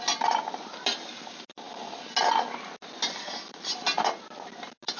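A metal spoon scraping and clinking against a kadhai as fried besan badi are scooped out of the hot oil. The scrapes and clicks are short and scattered, about half a dozen, and the longest is a scrape about two and a half seconds in.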